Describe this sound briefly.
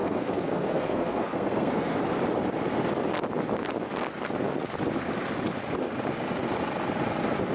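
Steady wind rush on the microphone of a motorcycle moving along a gravel road, mixed with engine and tyre noise.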